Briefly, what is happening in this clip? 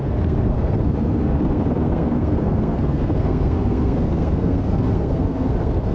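Helicopter hovering close overhead.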